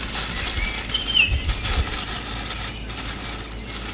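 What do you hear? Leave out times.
Small birds chirping on and off in the background.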